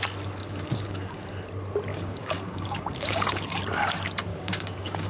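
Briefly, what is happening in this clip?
Water sloshing and lapping against a small boat's hull, with scattered sharp knocks and clatters as a hooked fish is brought over the side and handled on deck.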